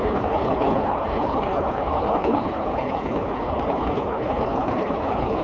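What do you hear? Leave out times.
Express passenger train coaches running past at speed: a continuous rush with wheels clattering over the rail joints.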